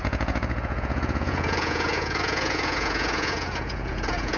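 Tractor PTO-driven drum wood chipper shredding branches: a fast, even clatter over the tractor engine's hum, swelling into a loud burst of chipping from about two seconds in, easing briefly, then chipping again near the end.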